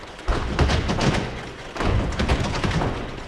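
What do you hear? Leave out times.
A choir making a rainstorm with body percussion.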